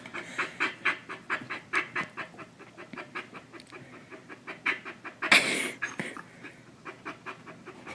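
Border collie panting quickly and softly, about five short breaths a second, fading in the middle. A short, louder burst of breathy noise comes about five and a half seconds in.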